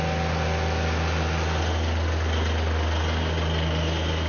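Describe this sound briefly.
Engine-driven vibratory plate compactor running steadily while compacting sand, a constant low drone from its motor and vibrating plate.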